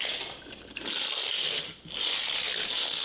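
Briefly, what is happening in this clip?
Diecast toy airplane being pushed and rolled across a laminate floor.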